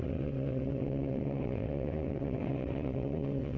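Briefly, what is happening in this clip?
Sport motorcycle engine heard from the rider's position, over steady wind noise on the microphone. It cruises steadily.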